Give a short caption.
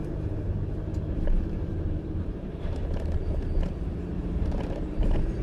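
In-cab engine and road noise from a Mercedes Sprinter-based camper van driving over bumpy city streets: a steady low drone, with thumps as the wheels hit bumps.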